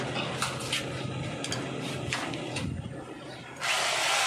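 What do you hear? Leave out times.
Knocks and clicks.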